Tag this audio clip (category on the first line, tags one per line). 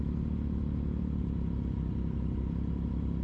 Sound effects > Other mechanisms, engines, machines
Ducati
Motorcycle
Supersport